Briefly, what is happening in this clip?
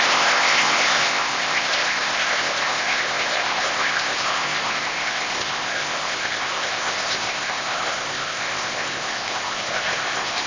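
Heavy rain falling steadily, a dense even hiss of countless drops.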